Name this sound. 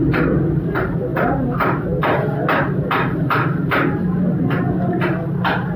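tool strokes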